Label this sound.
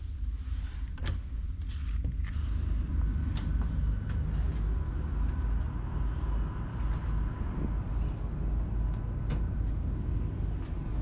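ship engine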